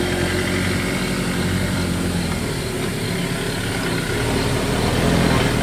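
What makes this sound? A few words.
insect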